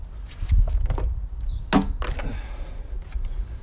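Knocks and clunks of a petrol hedge cutter and a strimmer being handled and swapped. There are several sharp knocks, the loudest about two seconds in with a short ring after it, over a low rumble.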